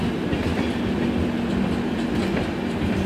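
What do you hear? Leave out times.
Passenger coaches of an express train rolling steadily past on departure: a continuous rumble of wheels on rail with a low steady hum.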